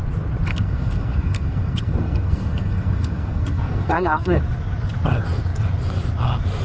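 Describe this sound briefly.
Close-up eating sounds of two people chewing bamboo shoots with chilli sauce: scattered small clicks and mouth noises over a steady low rumble.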